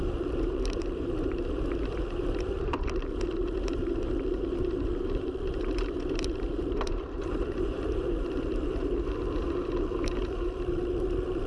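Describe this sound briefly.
Wind rushing over the microphone of a mountain bike descending fast on asphalt. A hum from the spinning wheels slowly rises in pitch as the speed builds, with scattered clicks and rattles from bumps in the road.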